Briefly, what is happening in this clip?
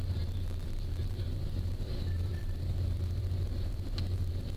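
Passenger ferry's engines running at a steady cruise, a constant low drone with a haze of water and wind noise over it.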